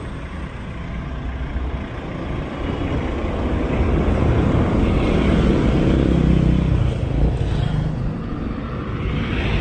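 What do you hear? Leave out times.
Street traffic passing close by: motorcycles and other motor vehicles going past one after another, each one swelling and fading over a steady engine and road noise.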